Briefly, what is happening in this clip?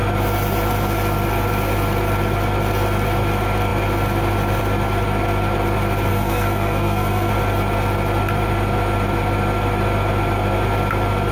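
Solder fume extractor fan running with a steady hum.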